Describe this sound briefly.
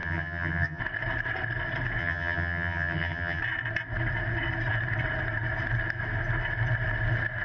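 Off-road buggy driving at a steady pace along a dirt track: a constant engine drone over a heavy low rumble of wind and rough ground on the chassis-mounted camera.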